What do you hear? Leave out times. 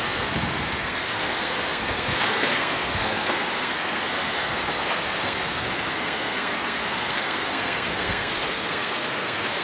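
Floodwater rushing fast over a road and against a wall, a steady, unbroken sound of flowing water. A few short low bumps.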